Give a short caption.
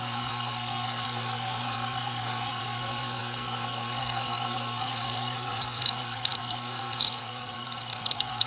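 Proxxon FD150/E precision lathe running steadily, a motor hum with a constant high whine, while a small brass workpiece is turned down.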